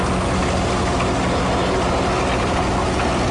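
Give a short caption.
Vintage Ferguson tractor engine running at a steady speed, with a dense rushing noise over it.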